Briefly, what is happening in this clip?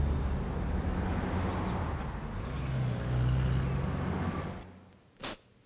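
Road traffic: car engines running and passing close.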